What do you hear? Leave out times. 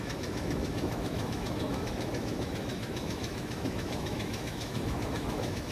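Passenger train running steadily at speed, heard from an open coach doorway: the wheels clatter over the rails under a continuous loud rumble.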